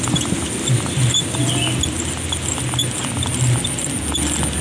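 Baitcasting reel being handled and cranked, giving small irregular clicks over soft low handling thumps.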